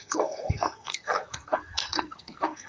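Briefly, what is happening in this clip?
Close-up eating sounds: soft wet chewing and lip smacks in a steady run of short clicks, with a few dull knocks.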